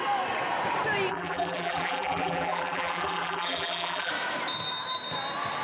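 A volleyball bouncing and being struck on a gym floor, with short referee whistle blasts, the strongest near the end, over the steady chatter of voices in a large gym hall.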